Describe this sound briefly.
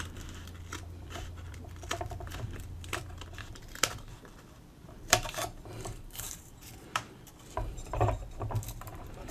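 Craft knife cutting through an old paper loudspeaker cone and masking tape: scattered small clicks, scratches and crinkles.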